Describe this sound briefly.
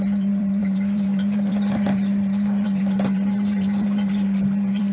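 Aquael Ultramax 1500 canister filter's pump running with a steady electric hum, played at double speed so the hum sits an octave higher, over a faint rush of water being pumped.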